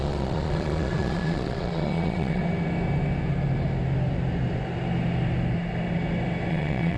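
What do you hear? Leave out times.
Heavy rotator tow truck's diesel engine running steadily under load, powering the hydraulic boom while it lifts an overturned loaded tanker.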